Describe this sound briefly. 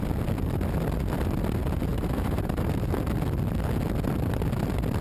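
Steady wind noise buffeting the microphone on a moving motorcycle, mixed with the motorcycle's engine and road noise.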